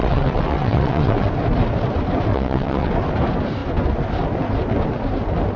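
Steady rumble of a vehicle ride under way, with wind buffeting the microphone over engine and road noise.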